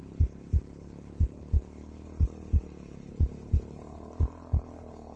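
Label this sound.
music beat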